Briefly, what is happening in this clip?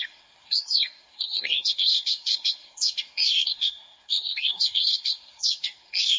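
Caged oriental magpie-robin singing.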